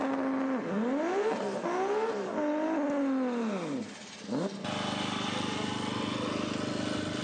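Modified race car's engine holding steady revs, then accelerating hard, with the pitch climbing and dropping back at several gear changes. The note then falls away as the car recedes. About four and a half seconds in, the sound cuts to a steady engine hum.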